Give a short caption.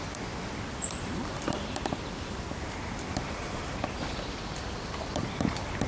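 A brown bear wading in a pond, with irregular small splashes and slaps of water around its head and body over a steady outdoor hiss.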